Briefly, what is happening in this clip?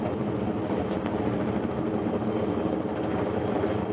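Helicopter flying with a whole tree slung beneath it on a long line: a steady rotor and engine drone.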